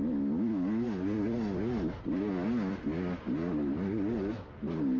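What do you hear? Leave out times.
Dirt bike engine, heard from the rider's helmet, revving up and down constantly as the throttle is worked on a steep rocky hill climb, with a few brief cuts in power.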